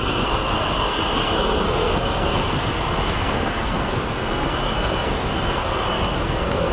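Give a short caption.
Yamaha XMAX maxi-scooter riding along the road: its single-cylinder engine runs steadily under constant wind and road noise.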